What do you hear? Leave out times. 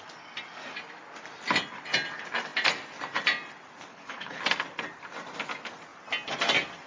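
Metal cargo-rack bracket and mounting plate being handled and fitted by hand: irregular clicks, knocks and rattles of metal parts, in a few clusters, over a steady faint hiss.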